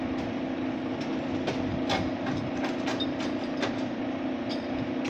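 Fire engine's engine running with a steady hum, with a scattering of short sharp clicks over it.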